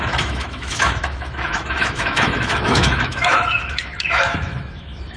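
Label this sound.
gate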